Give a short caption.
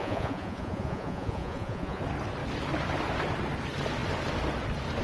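Sea ambience.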